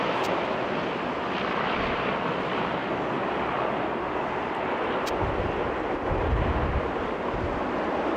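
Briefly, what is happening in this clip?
Airliner's engines passing close by.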